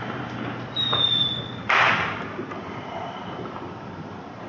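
Firework whistling at a high, steady pitch for under a second, then one sharp bang with a short fading echo. A fainter whistle follows a second later.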